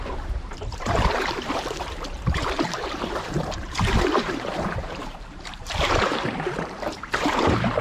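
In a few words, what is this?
canoe paddle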